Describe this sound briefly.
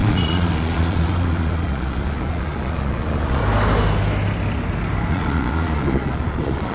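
A road vehicle's engine running and accelerating.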